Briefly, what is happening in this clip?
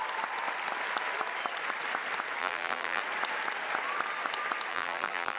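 A large audience applauding, loud and steady.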